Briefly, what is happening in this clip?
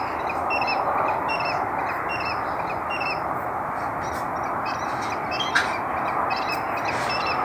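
A bird calling.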